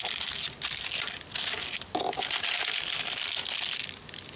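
Clear plastic packaging being crumpled and crinkled in the hand, an irregular crackling rustle.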